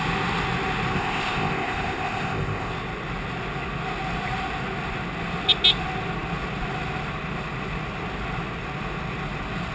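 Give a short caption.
TVS Apache RTR 180's single-cylinder engine running at a steady cruise, mixed with wind noise on the microphone.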